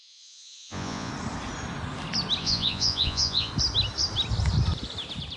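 A songbird singing a run of quick down-slurred notes that alternate between a higher and a lower pitch, then a fast trill near the end, over a low outdoor rumble that starts about a second in.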